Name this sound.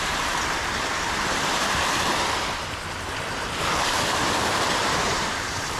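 ocean waves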